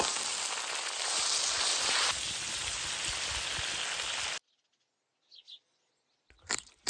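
Pork, scallions and garlic sprouts sizzling loudly in a hot wok as they are stir-fried, with a couple of spatula knocks near the start; the sizzle cuts off suddenly about four and a half seconds in. After a short bird chirp, close-up chewing and crunching of the stir-fried greens and rice comes near the end.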